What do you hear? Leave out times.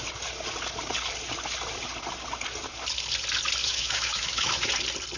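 Kitchen tap running and water splashing as parboiled idli rice is rinsed.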